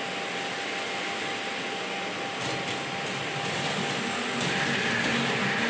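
Valkyrie humanoid robot's drives and cooling hum steadily with a faint held tone. A whir swells about four and a half seconds in as the robot moves, and a single sharp knock comes about five and a half seconds in.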